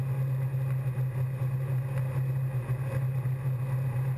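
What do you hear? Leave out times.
Steady low drone of a wake boat's engine running at constant speed under way, with water rushing.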